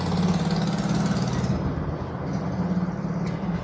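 A steady, low engine hum in the background, which stops shortly before the end.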